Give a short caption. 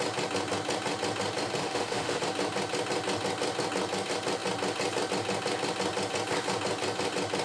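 CNY E960 computerized embroidery machine stitching a design, its needle running in a fast, steady rhythm.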